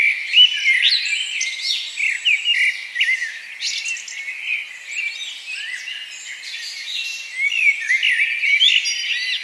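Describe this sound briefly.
Dense chorus of small birds chirping and twittering: many short, overlapping chirps sliding up and down in pitch, starting abruptly just after the opening.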